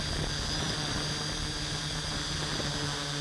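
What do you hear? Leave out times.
Hexacopter's six brushless motors and 11x5.5 propellers in flight, a steady droning buzz heard close up from the camera on the airframe.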